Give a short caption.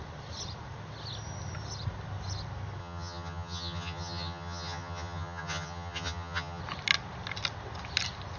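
Bernese mountain dog chewing a pig's ear.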